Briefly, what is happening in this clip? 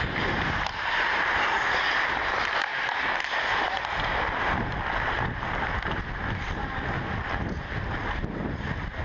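Loud, continuous rushing noise from ice hockey skating, picked up by a GoPro Hero 3 Black worn by the player, muffled by its housing.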